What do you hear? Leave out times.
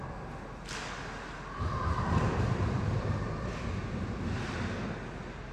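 Ice hockey rink sounds during play.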